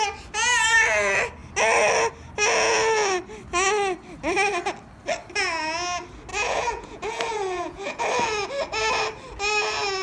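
A five-month-old baby fussing, with a string of short cries, one every half second to a second, each bending up and down in pitch.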